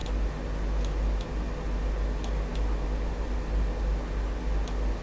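A few scattered clicks from a computer mouse or keyboard, single or in quick pairs, over a steady low hum and faint hiss.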